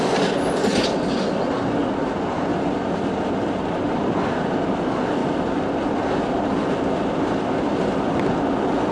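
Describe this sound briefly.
Steady road and engine noise inside a moving vehicle's cab.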